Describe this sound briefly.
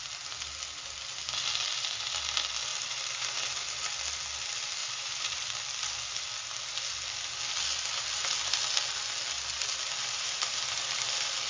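Beet stems and freshly added beet leaves sizzling in butter in a frying pan.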